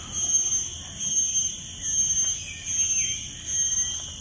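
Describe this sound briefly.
Cicada singing: a high, shrill buzz that holds steady.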